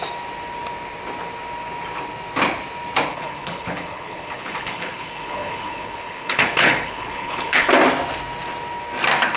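Irregular knocks and clunks of things being handled, about half a dozen, the loudest a little past the middle, over a faint steady tone.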